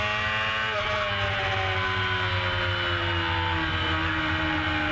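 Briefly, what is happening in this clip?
Carburetted 600cc four-cylinder sport bike engine racing at high revs under the onboard camera, with wind rush.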